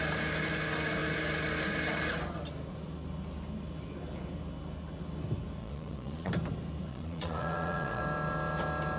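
Espresso machine running: a low steady hum, a hiss lasting about two and a half seconds near the start, two sharp clicks, then a steady motor whine from about seven seconds in.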